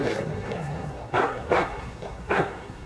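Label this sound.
dog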